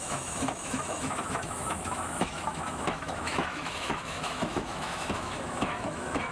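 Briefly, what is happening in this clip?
C12 tank locomotive running on compressed air instead of steam, working along the track past the listener.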